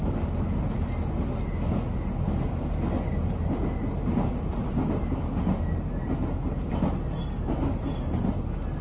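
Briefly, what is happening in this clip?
Running noise heard from inside a JR East GV-E400 diesel-electric railcar travelling at speed: a loud, steady rumble of the wheels on the rails, heaviest in the low end.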